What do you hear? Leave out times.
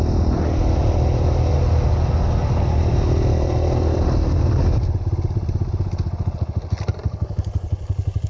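Trail motorcycle engine running steadily under load.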